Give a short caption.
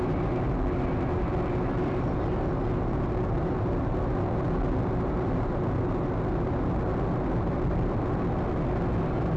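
Steady driving noise of a car at highway speed, heard from inside the cabin: engine hum and tyre and road rumble that stay even throughout, with no gear changes or other events.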